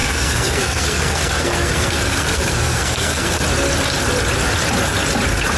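Steady rain falling on roofs and trees: an even hiss with scattered small drip taps.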